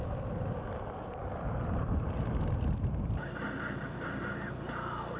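Wind buffeting the microphone, with the rumble of a kick scooter's wheels rolling on asphalt, for about three and a half seconds. It then cuts off abruptly to a steadier, quieter sound with a higher-pitched pulse repeating about twice a second.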